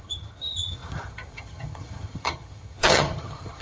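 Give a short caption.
Scattered knocks and thuds of a man climbing down through the hatch of a TKS tankette, boots and body striking its riveted steel hull.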